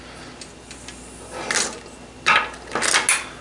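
Handling sounds of an aux cable with metal plugs being picked up and moved about on a table: quiet at first, then a few brief rustles and light clicks in the second half.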